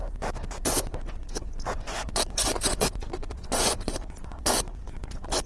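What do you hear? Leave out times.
Close-miked slurping and chewing of ramyeon noodles: an irregular run of short slurps and mouth noises.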